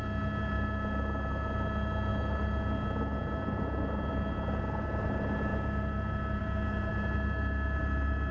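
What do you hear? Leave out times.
Helicopter heard from inside the cabin in flight: rotor and turbine engine running steadily, a heavy low drone with a steady high turbine whine over it.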